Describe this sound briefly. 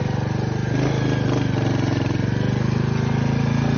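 Royal Enfield Hunter 350's single-cylinder engine running at low revs as the bike is ridden over a rough trail, its note rising and falling with the throttle.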